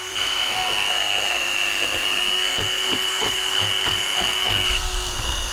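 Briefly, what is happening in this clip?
Handheld rotary tool running at high speed, its small wire brush and sanding drum grinding rust off the metal frame of a hand drill. A steady high whine that jumps slightly in pitch a few times.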